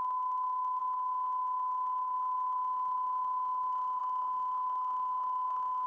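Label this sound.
test tone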